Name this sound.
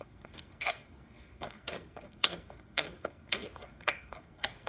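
baby eating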